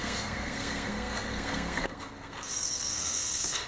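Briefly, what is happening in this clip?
Aerosol spray can hissing.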